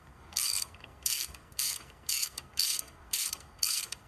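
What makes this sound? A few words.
ratchet wrench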